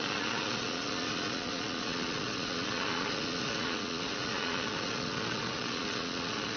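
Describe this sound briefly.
Electric pressure washer running, its motor humming steadily under the hiss of the water jet spraying a boat's fibreglass deck.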